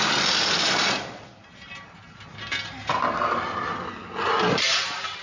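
A long metal pole dragged with one end scraping along the ground and then a concrete floor: a loud scrape at the start and another, longer one from about two and a half seconds in.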